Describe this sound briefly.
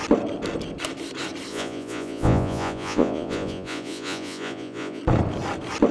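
A rhythmic collage of studio work sounds.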